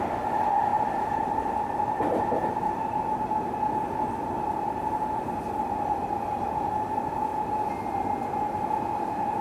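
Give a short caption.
Tokyu 3000 series electric train running, heard from on board: its traction motor whine climbs in pitch as the train accelerates.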